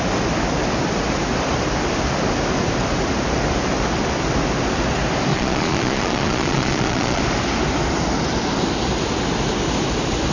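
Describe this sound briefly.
Floodwater rushing across a wadi, a steady, even rush of water.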